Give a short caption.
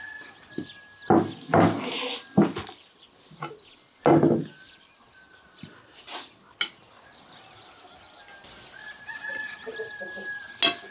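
Metal kebab skewers knocking and scraping on a wooden cutting board as grilled lamb pieces are slid off them.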